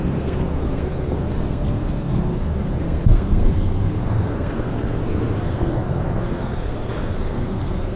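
Steady high-pitched drone of insects with a low rumble underneath and a single thump about three seconds in.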